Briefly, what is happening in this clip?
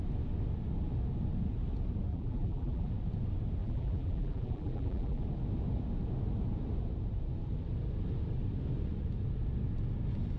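Interior noise of a 2005 Subaru Legacy 2.0 turbo AWD at track speed: its turbocharged flat-four engine running along with a heavy, steady rumble of wind and tyres on the road.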